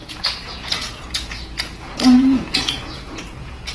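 Eating sounds at a table: a string of sharp little clicks and smacks as a person tastes food, with a short hummed "mm" about two seconds in.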